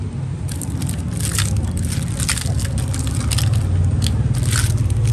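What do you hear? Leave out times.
Zippo lighters being handled: irregular sharp metal clicks and clinks, about twenty spread unevenly, over a steady low hum.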